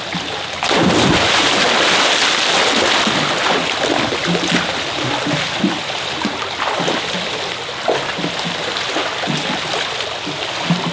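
A person plunges into a swimming pool about a second in with a loud splash, followed by sloshing, lapping water and smaller splashes as he moves through the water and climbs out near the end.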